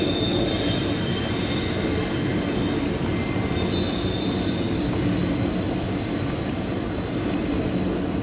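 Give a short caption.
CSX intermodal freight train's double-stack well cars rolling past at steady speed, a continuous rumble of steel wheels on rail.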